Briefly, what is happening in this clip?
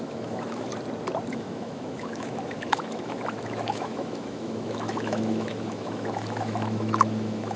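Kayak paddling on calm water: small splashes and drips from the paddle, heard as scattered light ticks.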